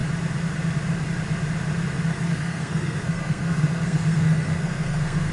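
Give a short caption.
Engine of a parked car idling, a steady low hum heard from inside the cab.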